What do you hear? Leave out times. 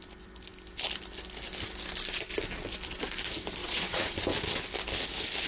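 Wrapping on a board game box being torn open and crumpled by hand.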